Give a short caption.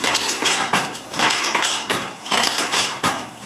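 19th-century Jacquard silk handloom being woven.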